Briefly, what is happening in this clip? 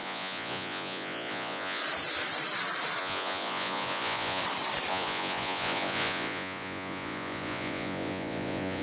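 Hypertherm MAXPRO200 plasma torch cutting steel plate.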